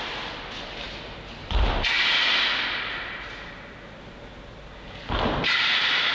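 Taekwon-Do pattern movements: twice, a low thud of a foot setting down on the foam mats is followed a moment later by a sharp snap of the cotton uniform as the technique lands, each trailing off in the hall's echo. There is a softer movement sound just after the start.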